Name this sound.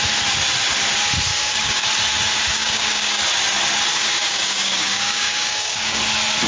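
power cutter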